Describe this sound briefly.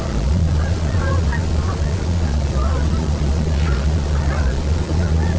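Geese honking repeatedly in short calls.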